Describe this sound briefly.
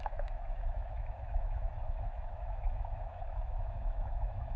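River water heard through an underwater camera: a steady, muffled rushing with a deep rumble.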